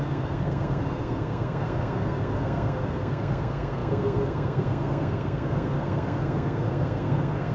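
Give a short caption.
A car driving along a road: steady engine and tyre noise with a low hum.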